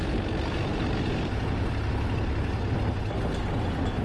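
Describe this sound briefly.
1960 Fordson Dexta tractor engine running steadily while driving along the road, heard close up from the driver's seat.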